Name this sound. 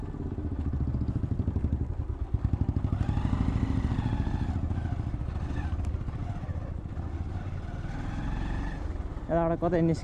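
motorcycle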